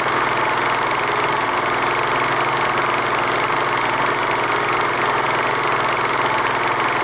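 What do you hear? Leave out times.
A running film projector, a steady mechanical noise.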